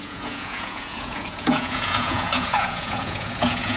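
Chicken curry sizzling in a pan as it is stirred, with fresh cream just added. The stirring utensil knocks against the pan a few times.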